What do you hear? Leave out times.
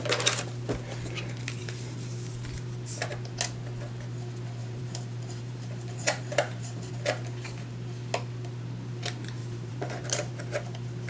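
Scattered light clicks and taps of antennas being handled and screwed onto a router's threaded antenna connectors, over a steady low hum.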